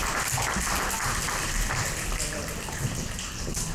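Congregation applauding, many hands clapping, dying away near the end.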